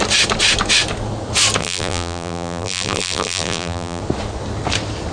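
Trigger spray bottle squirting soapy water onto cooling-system hose joints, in quick runs of short hissing sprays, to check for leaks while the system is under pressure.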